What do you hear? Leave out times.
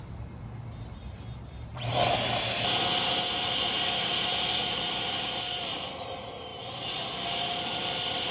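Small electric air pump inflating a vinyl inflatable kayak through a hose, its motor whine sagging and recovering in pitch as the load changes.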